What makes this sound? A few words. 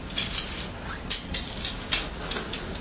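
ritual flags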